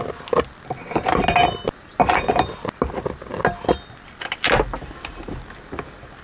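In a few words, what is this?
kitchen sounds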